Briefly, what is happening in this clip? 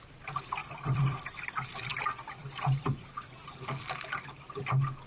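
Canoe being paddled on the sea.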